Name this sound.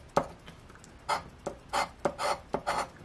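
scratch-off ticket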